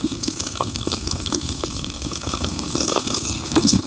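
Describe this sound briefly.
Bicycle tyres crunching through fresh snow as the bike is ridden: a dense, continuous run of small crunches and crackles.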